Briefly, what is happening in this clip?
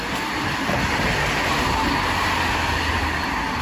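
A car driving past on the street.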